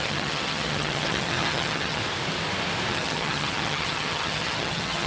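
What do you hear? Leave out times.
Heavy hurricane rain falling steadily on trees, with runoff pouring off a roof edge: an even, unbroken hiss.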